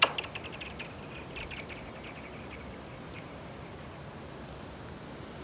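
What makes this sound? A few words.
thin ice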